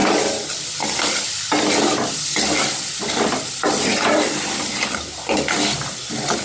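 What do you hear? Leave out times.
Wooden spatula stirring lumps of jaggery melting in a little water in a nonstick kadai.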